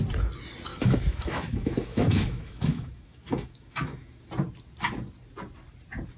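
A few knocks and rustling, the loudest knock a little before halfway, then footsteps at an even walking pace, about two steps a second.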